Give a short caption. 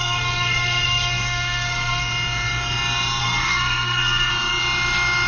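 Jacking lubrication hydraulic power unit running under test: electric motors driving gear pumps, a steady hum under a high whine of several steady tones.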